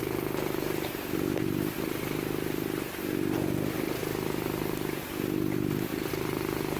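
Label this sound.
cat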